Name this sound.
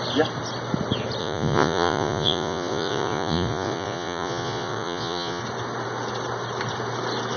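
bee swarm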